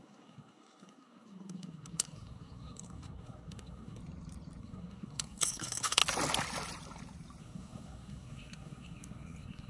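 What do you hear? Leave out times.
Water lapping and gurgling against a small boat's hull under a steady low rumble.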